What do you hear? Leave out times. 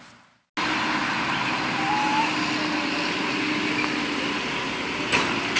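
Steady outdoor background hum of a distant motor.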